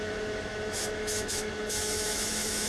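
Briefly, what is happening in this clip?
Compressed air hissing out of the spray-gun airline.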